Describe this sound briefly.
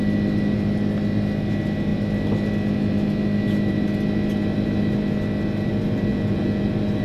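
Boeing 767-300ER's turbofan engines in the climb after takeoff, heard from a window seat inside the cabin: a loud, steady drone with a strong low hum and a thin, high, even whine above it.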